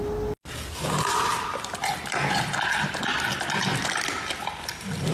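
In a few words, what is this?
cat, panda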